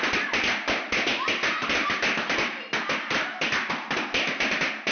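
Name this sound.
balloon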